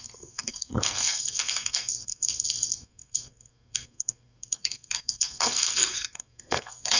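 A string of meditation beads clicking and rattling as it is picked up and handled, with irregular small clicks and rustles.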